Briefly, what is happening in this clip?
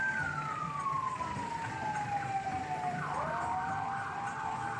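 A vehicle siren wailing.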